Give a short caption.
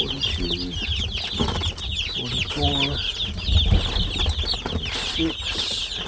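A brooder full of baby chicks, mostly Cornish Cross meat chicks, peeping continuously: a dense chorus of many quick, high cheeps overlapping without pause.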